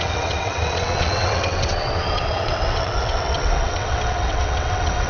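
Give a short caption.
Susquehanna EMD SD60 diesel locomotives running as they creep past.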